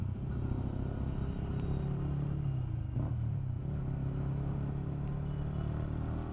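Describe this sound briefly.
Sport motorcycle with an aftermarket exhaust, riding in stop-and-go traffic. The engine note climbs and drops back repeatedly as the rider accelerates and backs off.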